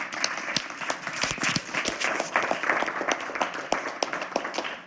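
Audience applauding: many hands clapping at once, fading out near the end.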